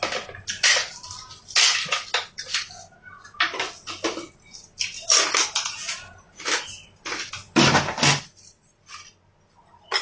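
Fried shrimp crackers (krupuk) being bitten and chewed close to the microphone: irregular crisp crunches, the loudest a little over seven seconds in.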